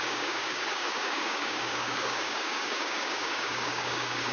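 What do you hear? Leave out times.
Steady rush of running water from a rainforest stream.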